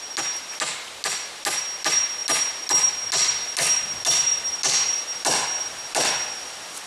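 A hammer driving a nail into a tree-pole fence rail, a steady run of sharp strikes at about two and a half a second, stopping about five and a half seconds in.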